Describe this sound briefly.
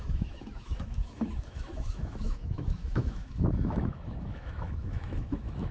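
Wind buffeting the microphone over water lapping against a boat's hull, with scattered small knocks.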